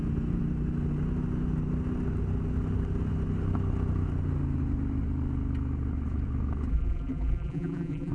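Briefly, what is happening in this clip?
Motorcycle engine running under way.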